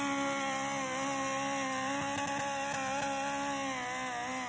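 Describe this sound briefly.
Mini pulling tractor's engine running hard at high revs as it drags a weight sled down the pulling track.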